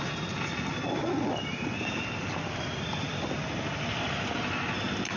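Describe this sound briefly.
Outdoor ambient noise, steady throughout.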